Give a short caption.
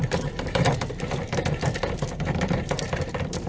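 Boat anchor being let go, its rode running out with a rapid, continuous rattle over a steady low hum.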